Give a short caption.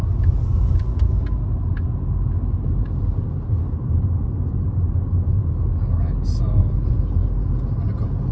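Steady low road and engine rumble inside a moving Honda car's cabin, with occasional faint clicks.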